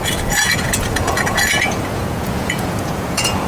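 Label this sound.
camp cookware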